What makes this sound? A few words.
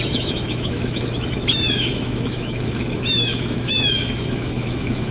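songbird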